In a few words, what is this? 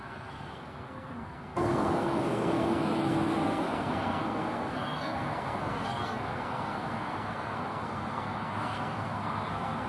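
road traffic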